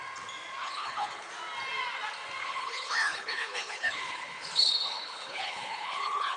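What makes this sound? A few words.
basketball game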